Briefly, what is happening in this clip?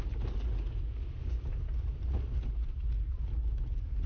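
Mountain bike ridden over a rough trail: steady low wind rumble on the microphone, with frequent clicks and rattles from the bike jolting over bumps.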